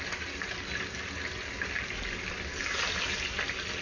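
Fish frying in hot oil in a pan, a steady sizzle that grows louder about two and a half seconds in as a second piece of fish goes into the oil.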